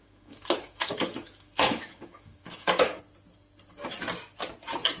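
Cardboard packaging of a Pringles advent calendar being handled, likely while door 19 is opened and its small Pringles can taken out: a string of irregular clicks, knocks and rustles, the sharpest a little under two seconds in and a cluster near the end.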